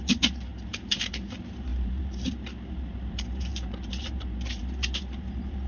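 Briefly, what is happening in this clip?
Hands cleaning a fresh bamboo shoot.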